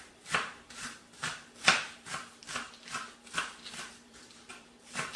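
Kitchen knife chopping green onions on a cutting board: a steady run of short knocks, about three cuts a second.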